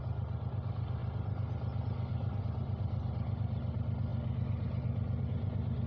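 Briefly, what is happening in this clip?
Diesel locomotives of a BNSF coal train approaching, a steady low engine drone that grows gradually louder.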